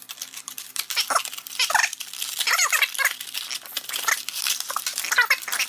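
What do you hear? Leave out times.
Clear plastic blister packaging being pulled off its cardboard backing and handled: a dense crinkling and crackling, with short squeaks of the plastic.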